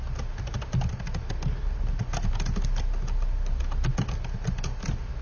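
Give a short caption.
Computer keyboard being typed on in quick, irregular runs of key clicks, over a steady low hum.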